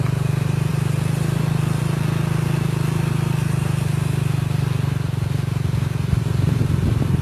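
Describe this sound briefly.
A vehicle's engine running steadily at a low, even pitch as it drives along the sand.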